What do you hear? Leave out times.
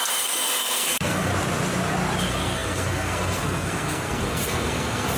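Busy roadside ambience: passing traffic and people talking in the background.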